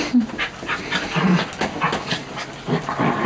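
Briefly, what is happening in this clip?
Miniature dachshunds and cocker spaniels play-wrestling on a bed: dogs panting.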